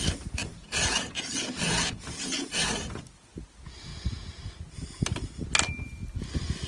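Chainsaw file in a filing guide rasping across the cutter teeth of a saw chain in repeated quick strokes. The filing pauses for about two seconds midway, with one sharp click, and resumes near the end.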